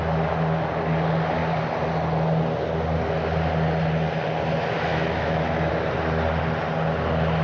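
De Havilland Canada Dash 7 turboprop engines running steadily: a constant low propeller hum over a broad even hiss.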